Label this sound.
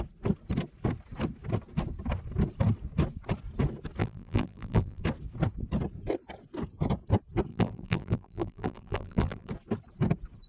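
boat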